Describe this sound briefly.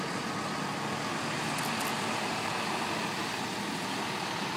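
Tow trucks driving past in a slow procession: a steady mix of truck engines and road noise that grows slightly louder.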